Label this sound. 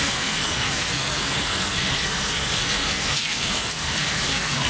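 rain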